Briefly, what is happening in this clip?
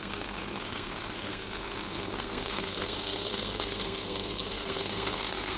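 Partridge breasts searing skin-side down in hot oil in a frying pan: a steady sizzle with faint crackles.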